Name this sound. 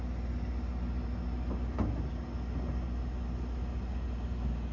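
diesel engine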